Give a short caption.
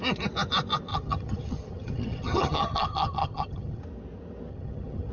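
People laughing in rapid pulses inside a car cabin, over the low rumble of the moving car.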